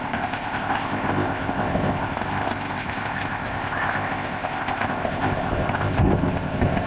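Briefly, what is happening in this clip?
Wind buffeting the microphone over a ute's engine as a Ford Ranger PX crawls along a rutted dirt track.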